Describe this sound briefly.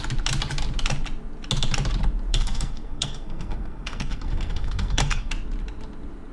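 Typing on a computer keyboard.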